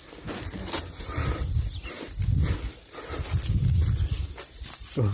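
Insects chirring outdoors: a steady, high-pitched buzz that never breaks. Under it comes low rumbling, loudest for about two seconds in the middle, with a few soft rustles and clicks.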